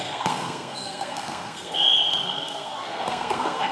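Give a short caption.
Indoor volleyball play on a hardwood gym court: repeated sharp hits of the ball and short high squeaks of shoes on the floor, echoing in a large hall, over background voices.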